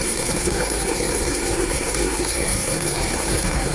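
Stick welding arc burning steadily with an even crackling hiss as a 2.5 mm electrode runs on an inverter welder set to about 170 amps, the setting at which this machine finally melts in properly.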